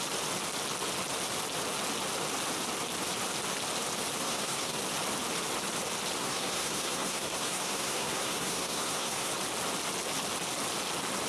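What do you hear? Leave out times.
Steady rain: an even hiss with a fine patter of drops, unchanging in level.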